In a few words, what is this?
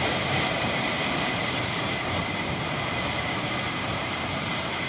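roller coaster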